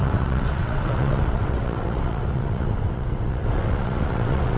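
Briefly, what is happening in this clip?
Steady low rumble of a vehicle driving along city streets: engine and tyre noise with no pauses.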